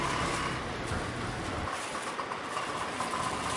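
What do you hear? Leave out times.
Busy street noise with traffic running steadily. Over it, white wrapping paper and a thin plastic carrier bag rustle and crinkle as a packet of sundae (Korean blood sausage) is wrapped and bagged.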